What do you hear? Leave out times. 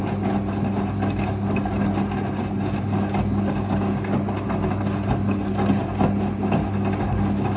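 Midea front-loading washing machine's drum motor starting with a click and running with a steady low hum, tumbling the wet laundry during the rinse cycle.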